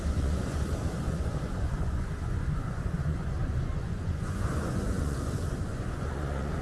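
Small sea waves breaking and washing up a pebble beach over a steady low rumble. A brighter hiss of wash comes in from about halfway through and fades near the end.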